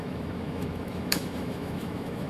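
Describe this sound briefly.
A few light clicks and knocks from hands and a small screwdriver working at the plastic wiring and fuel-line connectors on a motorcycle fuel tank, over a steady low hum of room noise.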